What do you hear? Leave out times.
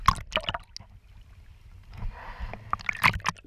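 Water sloshing and gurgling around a waterproof action camera moved through the sea just below the surface, with a steady low rumble and many scattered short clicks and knocks.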